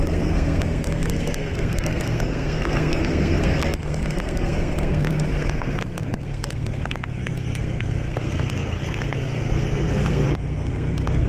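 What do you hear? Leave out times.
Bus engine droning steadily under way, heard from inside the vehicle, with many small sharp clicks and rattles all through.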